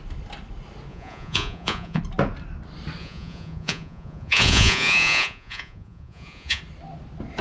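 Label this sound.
power tool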